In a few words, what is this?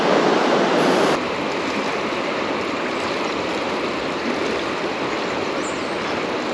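river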